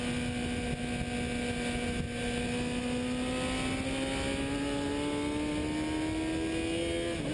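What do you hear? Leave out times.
Kawasaki Ninja 1000's inline-four engine under load on a track, with wind rush over the bike.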